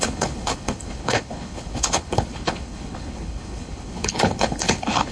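Rabbit biting and crunching a cabbage leaf: faint, irregular crisp clicks in short clusters, the loudest a little over a second in and again about four and a half seconds in.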